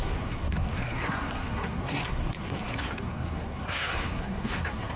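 Gloved hands sifting through debris and bones in a concrete tomb niche: faint rustling and scraping, with a few short scrapes, the clearest about two and four seconds in.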